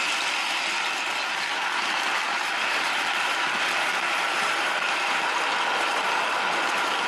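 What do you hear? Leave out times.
O-gauge model train running on three-rail track: a steady mechanical rattle of geared motors and metal wheels rolling under the MTH EP-2 Bipolar locomotive and the car carrying the camera.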